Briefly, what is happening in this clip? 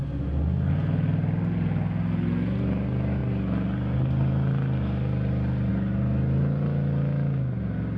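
Toyota Landcruiser 79 series engine working hard up a muddy hill climb, its note rising and falling with the throttle.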